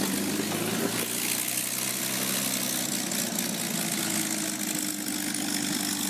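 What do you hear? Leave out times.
Vintage WWII warplanes' piston engines running at ground idle, a steady loud drone.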